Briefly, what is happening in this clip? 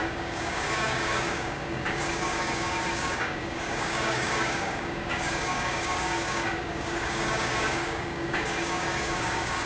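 EXILE Spyder II direct-to-screen inkjet printer printing a screen in unidirectional mode.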